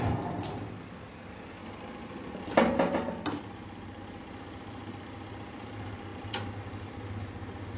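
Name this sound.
washing machine motor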